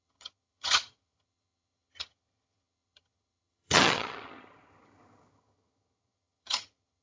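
A Winchester 12-gauge shotgun firing a Remington Express shell of number four shot: one loud, sharp shot a little past the middle, its echo dying away over about a second and a half. A few brief, softer knocks come before and after it.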